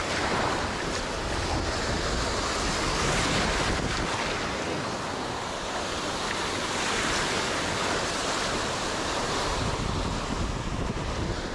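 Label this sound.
surf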